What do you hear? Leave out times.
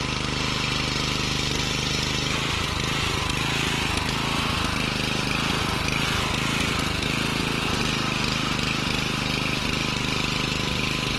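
Small gas-powered garden tiller running steadily while its tines dig through soil, the engine note shifting a few times as the load changes.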